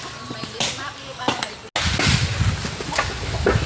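Sharp chopping knocks, spaced about a second apart. The sound cuts off abruptly about two seconds in, and after the cut come louder strikes over a low rumble.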